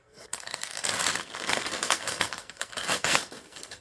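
Plastic packaging crinkling and rustling as a fabric hay net is unwrapped and pulled out. It starts about half a second in and goes on as a dense run of crackles.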